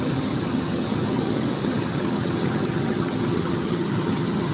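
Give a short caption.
Central air-conditioning outdoor unit running, its compressor giving a steady low hum under the rush of the condenser fan.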